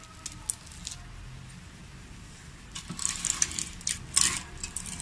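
Soft scraping and tapping of a steel spoon as sticky date molasses is spooned into a bowl of flour: a few faint ticks, then a run of quiet scrapes and taps from about two and a half seconds in.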